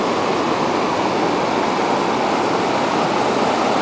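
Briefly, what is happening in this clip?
Shallow river rushing steadily over rocks and rapids.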